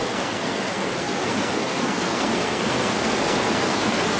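A steady, even rushing noise, like falling rain, that starts suddenly and slowly grows louder.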